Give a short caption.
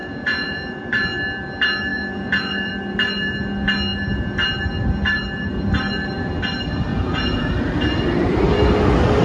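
First-generation Amtrak Acela Express trainset pulling out of a station.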